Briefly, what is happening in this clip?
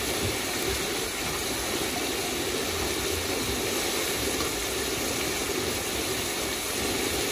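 Julienned carrots and raisins sizzling in hot oil in a large metal pot, a steady hiss.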